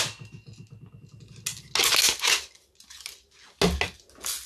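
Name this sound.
airsoft gun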